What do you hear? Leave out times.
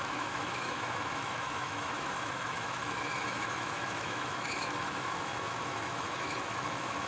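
Metal lathe running steadily, its motor and gearing giving a constant whine.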